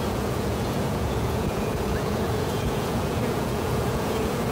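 Steady buzzing hum of a honeybee colony from an open hive, bees crawling over a lifted brood frame and flying around it.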